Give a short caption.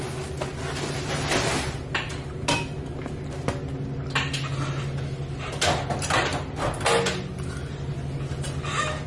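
Scattered metallic clinks, clicks and knocks, as of tools or metal parts being handled.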